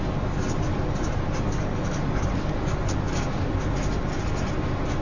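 Marker pen writing on paper: a run of faint, short scratching strokes as the letters of a heading are written.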